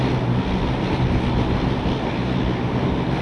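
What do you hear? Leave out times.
Dash 8 Q400's two Pratt & Whitney Canada PW150A turboprop engines idling steadily, with a low hum from the turning propellers. Wind noise on the microphone.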